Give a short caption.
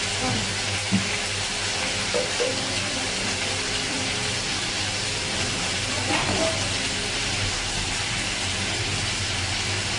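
Marinated lamb chops sizzling steadily in a non-stick frying pan over a gas flame, with a few small pops and a low hum underneath.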